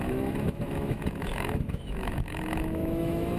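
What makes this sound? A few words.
car engine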